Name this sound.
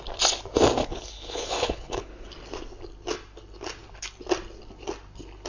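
chewing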